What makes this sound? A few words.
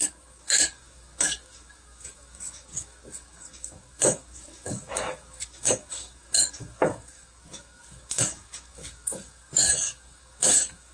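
spoon and bowl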